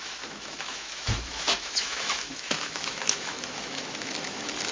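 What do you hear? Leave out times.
Packing peanuts rustling and crackling as hands dig through a box full of them: a dense, continuous patter of small clicks.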